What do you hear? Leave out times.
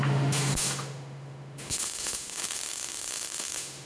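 MIG welder arc crackling as bar stock is welded onto a combine's steel key stock grate.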